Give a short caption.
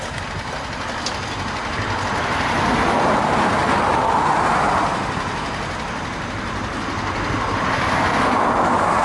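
A train approaching from far down the line.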